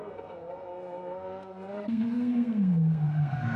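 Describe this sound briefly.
Rally car engines at high revs.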